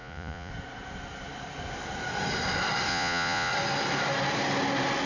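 An electric passenger train approaching on the rails, getting louder from about two seconds in, then running steadily with rail noise and a steady motor whine.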